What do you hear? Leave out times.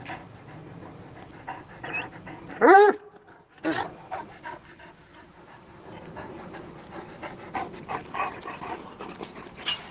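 Big dogs vocalising at a chain-link gate.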